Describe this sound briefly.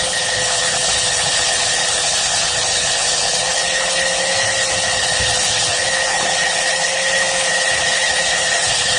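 A few small handling clicks.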